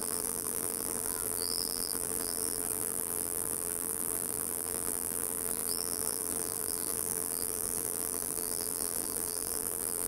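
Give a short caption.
Evening ambience of insects: a steady high-pitched cricket chorus with many short scattered chirps, over a faint steady hum.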